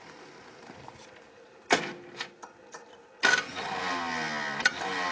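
Sharp metallic clanks and small ticks from hand work on the Willys jeep's engine under the open hood. The second clank is followed by a pitched mechanical sound that slowly falls.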